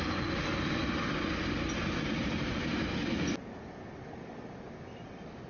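GO Transit commuter train passing, a loud steady rumble with a faint falling whine above it. It cuts off abruptly about three seconds in, leaving a quieter steady background hiss.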